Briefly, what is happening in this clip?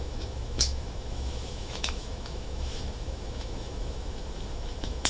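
Hard plastic Lego Technic parts clicking as they are pressed and snapped together by hand.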